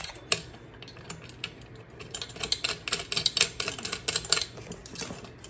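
Small metallic clicks and ticks from bolts and washers being threaded by hand into a steel foot-rest bracket, a few near the start and a quick run in the middle.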